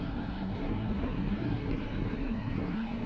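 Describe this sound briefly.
Vespa Sprint S scooter cruising at steady speed: its engine running evenly under a constant low rush of wind and road noise over the microphone.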